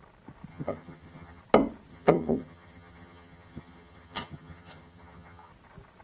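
A white hen's egg knocked sharply twice against a hard edge to crack its shell, followed a couple of seconds later by light clicks and crackles as the shell is pulled apart by hand.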